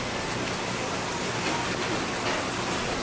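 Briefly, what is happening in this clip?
Steady hiss of water, like rain falling, with a few faint light taps of a knife on a plastic cutting board as raw fish is sliced.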